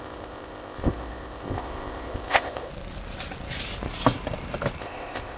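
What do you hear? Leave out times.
A few small sharp clicks and short rustles of something being handled close by, in a near-quiet car.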